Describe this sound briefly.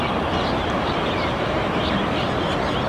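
A roosting flock of cattle egrets calling all at once, a dense continuous babble of many short overlapping calls.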